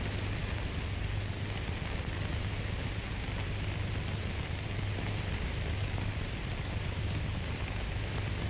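Steady hiss with a low hum underneath, the background noise of an old film soundtrack, with nothing else sounding.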